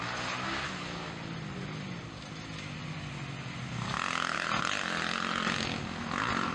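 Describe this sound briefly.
Motocross bikes racing on a dirt track, engines revving up and down through jumps and corners.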